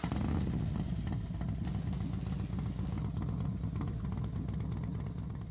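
Motorcycle engine running hard with a rapid, deep exhaust beat, starting suddenly and dying away near the end.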